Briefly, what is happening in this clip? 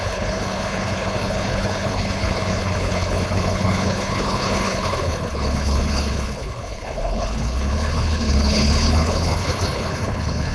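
Crawler bulldozer's diesel engine running under load as it pushes a mound of soil with its blade, with a high whine over the steady engine note.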